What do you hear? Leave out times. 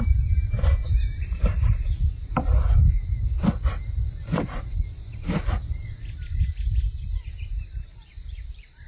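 Outdoor ambience: insects keep up a steady high-pitched trill under a low rumble, with scattered sharp clicks and taps and now and then a faint bird chirp.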